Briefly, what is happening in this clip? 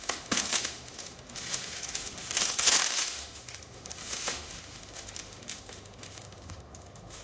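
Hands crinkling and rustling plastic packaging and bubble wrap, in irregular bursts with a few louder crackling handfuls.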